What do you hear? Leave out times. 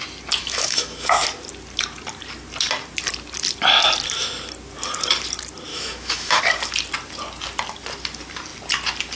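A person chewing mouthfuls of spicy stir-fried octopus (nakji bokkeum), with many scattered sharp clicks throughout.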